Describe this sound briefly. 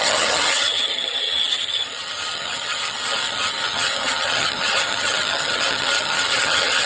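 CNC turning centre machining brass bar stock: a steady cutting and spindle whine with chip noise.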